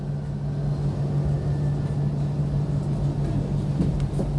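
KAMAZ-6282 electric bus running between stops, heard from inside the passenger cabin: a steady low rumble with a constant low hum, and a couple of faint knocks about four seconds in.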